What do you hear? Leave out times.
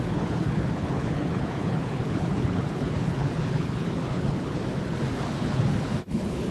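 Steady wash of ocean surf breaking on a sandy beach, an even noise with no distinct events.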